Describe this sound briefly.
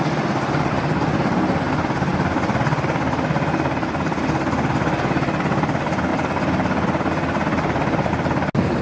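Steady aircraft engine noise on a carrier flight deck.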